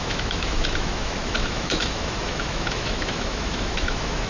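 Typing on a computer keyboard: scattered, irregular keystrokes.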